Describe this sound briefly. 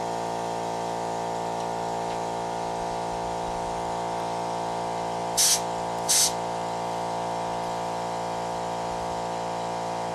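Air compressor running steadily with an even hum while flat pneumatic mobility-scooter tyres are inflated.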